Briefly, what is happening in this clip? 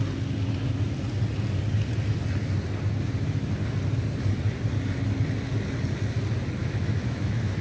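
Steady low hum of a ship's running machinery, with a constant hiss over it.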